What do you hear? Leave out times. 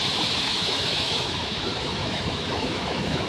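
Floodwater rushing down a street in a steady, dense wash of noise.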